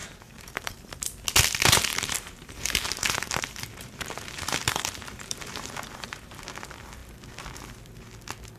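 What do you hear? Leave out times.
Dyed gym chalk crushed and crumbled by hand.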